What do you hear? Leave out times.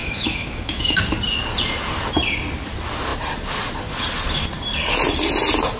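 Chopsticks and a metal spoon clinking against a glass bowl while stirring noodle soup: scattered light clinks.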